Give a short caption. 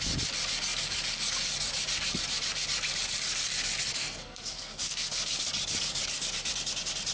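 Folded 600-grit wet sandpaper rubbed rapidly back and forth by hand over a plastic headlight lens, smoothing out the scratches left by a coarser sanding block.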